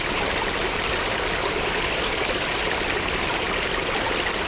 Molavenai, Lithuania, streamlet
streamlet on Molavenai mounds